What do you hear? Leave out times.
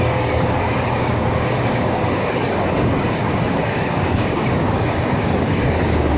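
Passenger train of Spanish-built coaches passing close at speed: a loud, steady rumble and rattle of wheels on the rails.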